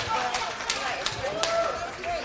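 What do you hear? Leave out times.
Indistinct chatter of several voices in a large room.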